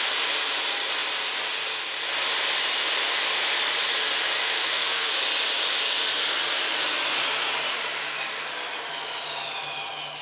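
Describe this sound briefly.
Bosch GTS 254 table saw's 1,800 W motor starts abruptly and runs at full speed while the blade crosscuts a wooden board at 90 degrees.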